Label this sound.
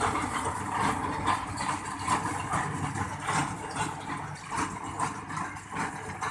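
baler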